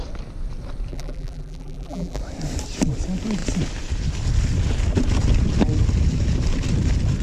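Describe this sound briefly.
Wind buffeting an action camera's microphone on a mountain bike riding at speed, with the tyres rolling over dry fallen leaves and forest floor.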